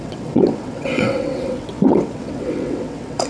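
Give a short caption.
Close-miked gulps of ice-cold water drunk from a plastic cup.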